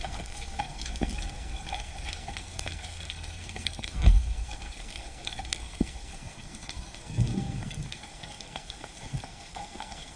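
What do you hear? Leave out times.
Underwater ambience picked up by a camera in its housing while spearfishing: a steady faint crackle and hiss, with a few dull low thumps.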